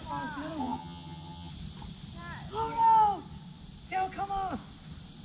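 Short wordless voice calls and exclamations, three in all, the loudest a high-pitched call about three seconds in. A steady high insect drone from the trees runs underneath.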